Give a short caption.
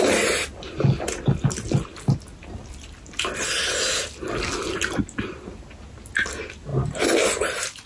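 Close-miked chewing and wet lip smacking from a person eating rice and curry by hand, with small squishy clicks as fingers mix rice on the plate.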